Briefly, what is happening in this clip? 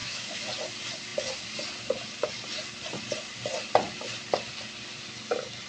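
Chopped onions sizzling in oil in a pan while a wooden spatula stirs them.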